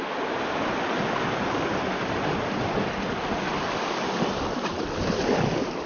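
Sea surf washing and swirling over rocks at the water's edge: a steady rush of water.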